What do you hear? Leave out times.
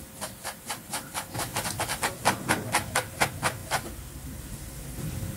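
Salted raw eggplant sticks being tossed by hand in a glass bowl.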